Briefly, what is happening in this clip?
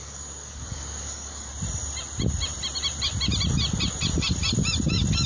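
Steady high-pitched chirring of a cricket and insect chorus.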